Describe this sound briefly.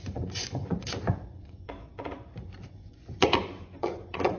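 Hand socket ratchet clicking in short runs with pauses, as the nuts on the bolts holding the rubber auger paddles are tightened.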